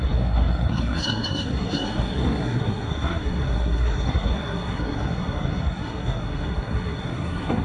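Pesa Swing 122NaSF low-floor tram running past on street track: a steady rumble of wheels on rails with a thin high whine held throughout. About half a second in, a short run of quick, evenly pulsed high beeps sounds for about a second.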